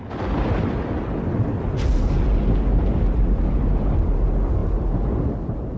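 Thunder: a loud rolling rumble that swells in within half a second and holds, with a sharp crack about one and a half seconds in, easing slightly near the end.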